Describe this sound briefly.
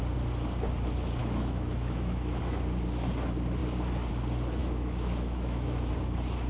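A classic wooden motorboat under way, its engine running at a steady hum under a constant rush of water along the hull and wind buffeting the microphone.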